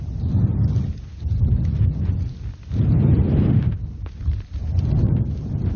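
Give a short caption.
Played-back recording presented as audio of a fatal bear attack.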